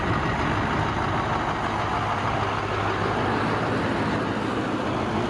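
Scania tractor unit's diesel engine running as the truck drives along, a steady low hum under an even rushing noise.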